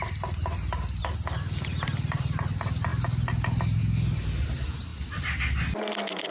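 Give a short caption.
Riverside countryside ambience.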